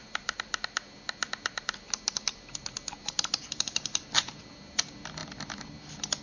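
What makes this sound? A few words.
computer mouse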